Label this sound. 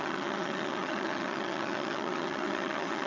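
ambient noise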